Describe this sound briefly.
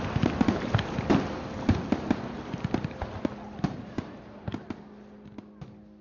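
Fireworks going off: irregular sharp bangs and crackles over a hiss.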